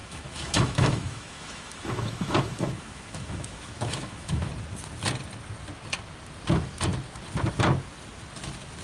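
A string of sharp knocks and clatters, about eight in all, as split wood sticks are dropped into a tin-can hobo stove and a glass bottle is set down into it, with a few duller handling thumps between.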